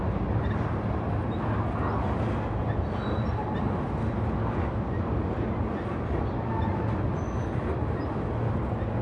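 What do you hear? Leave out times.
Freight train tank cars rolling past on the rails, a steady rumble of wheels on track with short high wheel squeaks now and then.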